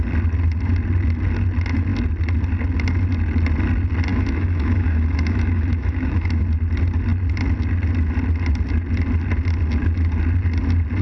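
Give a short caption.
Steady rumble of wind and road vibration on a bicycle-mounted camera's microphone while a road bike rolls along asphalt.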